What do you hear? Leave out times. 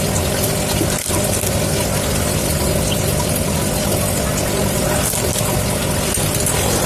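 A steady faint background hum and hiss, broken by four light sharp clicks as the smartphone's frame and screen are handled and pressed together by hand.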